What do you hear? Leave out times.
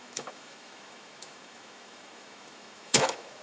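A small metal tool picks and prises at the sealing disc of an old aluminium-can electrolytic capacitor that is being gutted. Scattered sharp clicks and scrapes are heard, with three louder knocks.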